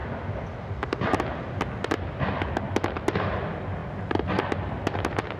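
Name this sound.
fireworks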